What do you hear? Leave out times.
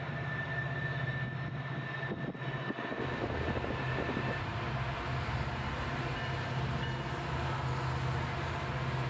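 Norfolk Southern diesel-electric freight locomotives running past with a steady, deep engine drone.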